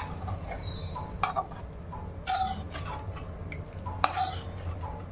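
A perforated steel skimmer stirring a watery curry in a stainless-steel kadai, with a few sharp metal clinks as it strikes the pan's sides.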